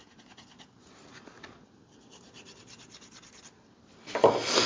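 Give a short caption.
Leather edge being burnished with a wooden burnisher: rapid back-and-forth rubbing in runs with short pauses.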